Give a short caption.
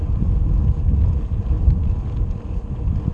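Wind buffeting the microphone while riding a bicycle: a low, gusting rumble that swells and fades irregularly.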